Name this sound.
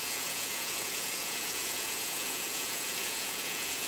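sizzling pan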